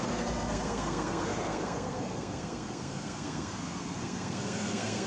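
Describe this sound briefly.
Motor vehicle engines passing.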